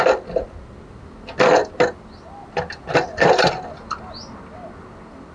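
Caged spotted dove moving about in its cage: three short clusters of knocking and rattling against the cage and perches, with no cooing.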